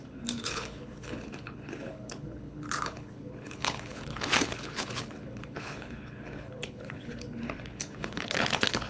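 Crinkling of a Takis chip bag being handled and rummaged in: a run of scattered crackles with louder rustles about two and a half, four and a half and eight and a half seconds in.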